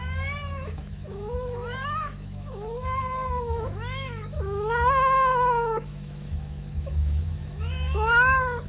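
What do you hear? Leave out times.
Domestic cats meowing again and again, hungry and demanding food.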